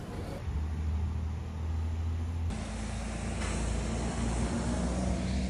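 Town street ambience: traffic noise with a steady low engine rumble. The background changes abruptly twice, about a half and two and a half seconds in.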